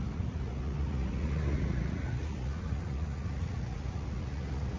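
Mahindra Scorpio SUV pulling away at low speed, its engine running steadily, with road traffic around it.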